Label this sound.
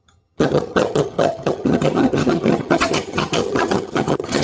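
hand saw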